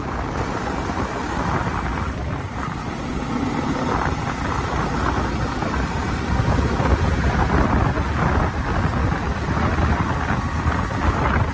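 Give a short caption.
Wind buffeting a phone microphone on a moving motorcycle, a dense rushing rumble with the motorcycle's engine running underneath.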